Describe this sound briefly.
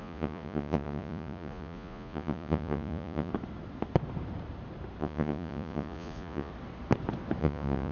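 Aerial fireworks shells bursting at a distance.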